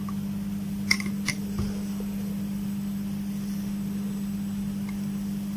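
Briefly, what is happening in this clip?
A steady low mains hum.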